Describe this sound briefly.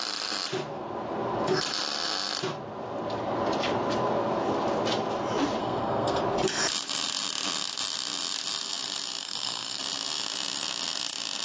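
MIG welder striking arcs on steel angle and tube.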